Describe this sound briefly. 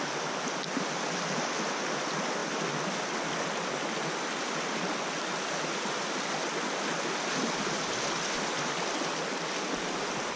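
Shallow stream rushing over rocks in a riffle, a steady, close water noise.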